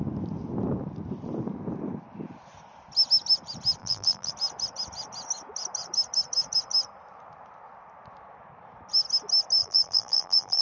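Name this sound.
bird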